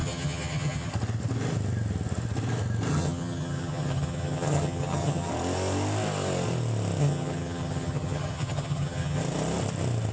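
Royal Enfield Classic 350's single-cylinder engine starting on the button and settling into a steady thumping idle. The throttle is blipped about halfway through and again near the end, the pitch rising and falling back each time.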